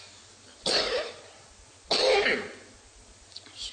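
A man coughing twice, once about a second in and again, a little longer, about two seconds in.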